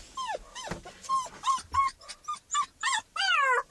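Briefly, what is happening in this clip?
Newfoundland-Labrador mix puppy whining in a string of short, high whimpers and yips.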